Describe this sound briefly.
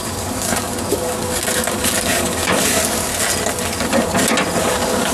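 Ground-beef patty sizzling and crackling on a grill grate.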